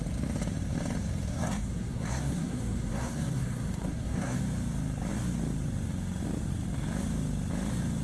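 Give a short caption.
Vintage single-seat racing car's exposed engine running at idle, its pitch rising and falling with light throttle blips.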